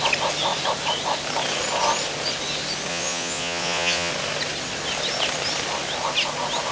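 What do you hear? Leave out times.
Wild birds calling: a fast, chattering run of pulses that comes and goes in bouts, with many short, high chirps scattered through it.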